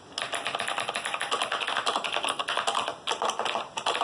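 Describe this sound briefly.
Typing on a 1988 Cherry G80-1000 keyboard fitted with clicky, tactile Cherry MX Blue switches.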